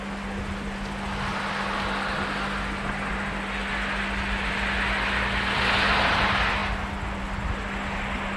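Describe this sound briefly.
Road vehicles passing.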